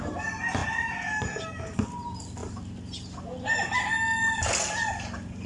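Rooster crowing twice, each crow a long call of about a second and a half. Sharp thuds of a basketball bouncing on the concrete court come in between.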